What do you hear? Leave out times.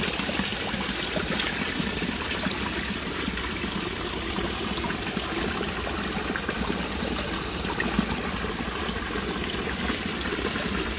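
A thin stream of water falling from an overhanging earth bank and splashing steadily into a shallow pool.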